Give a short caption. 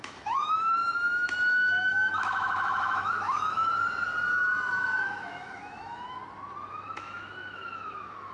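Police siren: a rising tone that holds, a brief fast warble.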